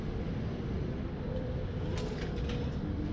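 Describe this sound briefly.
Street traffic with an articulated city bus passing close by: a steady low rumble.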